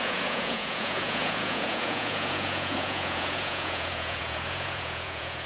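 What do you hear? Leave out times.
Land Rover Discovery ploughing through a deep muddy puddle.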